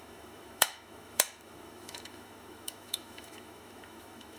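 Two sharp clicks about half a second apart, a second in, then a few faint ticks, from the metal parts of a 1928 Agfa Billy Record folding camera being worked by hand.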